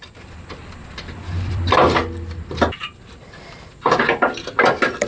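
Metal clanking and scraping as an old, rusty Nissan Xterra engine mount is worked free of its frame bracket. There is a loud clank about two seconds in and a run of knocks near the end.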